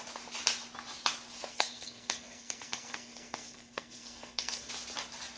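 Square of white paper being folded and creased by hand close to the microphone: an irregular run of crisp crackles and taps, a few of them sharp and loud. A faint steady hum runs underneath.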